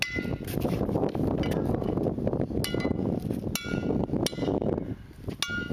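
Metal fire hydrant being struck repeatedly with a small hand-held toy, giving a series of sharp, ringing metallic clinks, irregularly spaced about a second apart.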